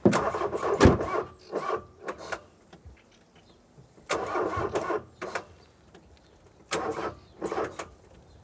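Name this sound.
car starter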